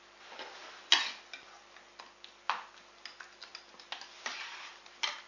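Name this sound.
whisk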